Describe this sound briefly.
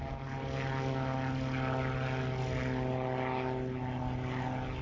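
Propeller engine of a Kestrel Hawk ultralight running steadily in flight.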